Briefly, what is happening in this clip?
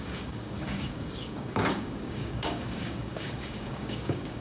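Garments being handled on a heat press: a few sharp clicks and taps.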